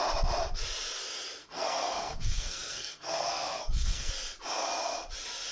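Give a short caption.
Rapid, forceful in-and-out mouth breathing: about ten deep 'bellows' breaths of deliberate hyperventilation, some exhalations thumping on the microphone.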